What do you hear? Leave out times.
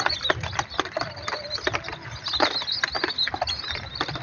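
Lesser whistling ducks calling: faint, repeated high chattering whistles, mixed with light ticks.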